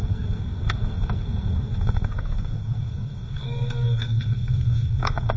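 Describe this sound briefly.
Car driving on a winding road, heard from inside the cabin: a steady low rumble of engine and tyres, with scattered light clicks and rattles.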